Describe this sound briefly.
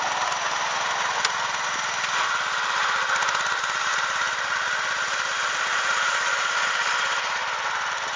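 Snapper LT11 lawn tractor's small engine running steadily under load as it pushes a front snow blade along a sidewalk.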